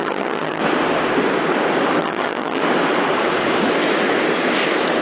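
Creek water running steadily, an even rushing sound.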